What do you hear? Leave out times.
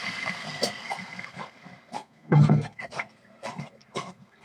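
Electric angle grinder grinding steel.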